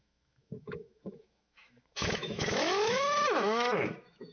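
Air impact wrench loosening a 5/8 in. brake caliper mounting bolt: a few light clicks as the socket is fitted, then a loud burst of about two seconds, the air motor's whine rising in pitch and then falling away, over a hiss of exhaust air.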